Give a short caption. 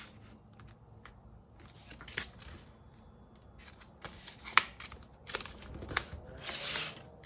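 Paper plates being folded by hand and pressed flat onto a cutting mat: paper rustling and sliding, with scattered sharp clicks as the folds are creased.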